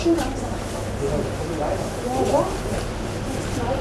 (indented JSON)
{
  "title": "berlin, hermannstr. - waschsalon / laundry",
  "description": "couple arguing, laundry ambience",
  "latitude": "52.47",
  "longitude": "13.43",
  "altitude": "59",
  "timezone": "Europe/Berlin"
}